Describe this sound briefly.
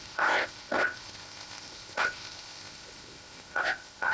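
Steel spoon scraping and stirring chopped green chilli, coriander and onion in hot oil in a black wok, in irregular short strokes.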